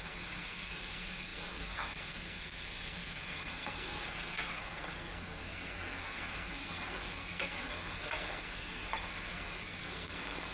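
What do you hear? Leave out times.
Soft scrapes and taps of a wooden spatula stirring and scooping rava sheera (semolina halwa) in a nonstick pan, over a faint steady sizzle of the ghee-rich mixture.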